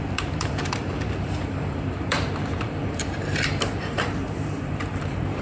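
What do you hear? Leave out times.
Irregular clicks and taps of plastic and metal as an Epson EB-W01 projector's insides are handled: wire connectors being pulled and the power supply's metal shield knocked and shifted.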